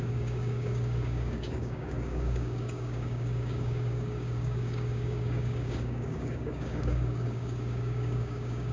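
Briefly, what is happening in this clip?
Cats licking pumpkin off a plastic spoon: small wet licking sounds over a steady low hum, with a few soft low thumps.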